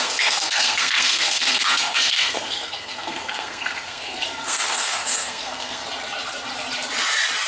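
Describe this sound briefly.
A jet of water from a 24 V brushless micro DC pump splashing steadily onto a tiled floor.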